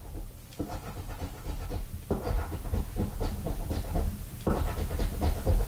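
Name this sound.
scratch-off ticket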